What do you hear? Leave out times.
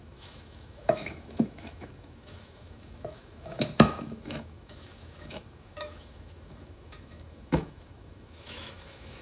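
Chopped vegetables being tipped and pushed off a plate into the glass bowl of a mini food chopper: scattered knocks and clinks of the plate and hands against the glass.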